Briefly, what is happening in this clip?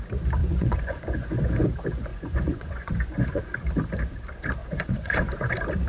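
Water sloshing and splashing against a plastic kayak's hull as it drifts into a riffle, picked up right at the bow. It starts almost silent.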